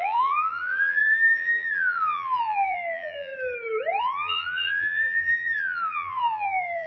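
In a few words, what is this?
siren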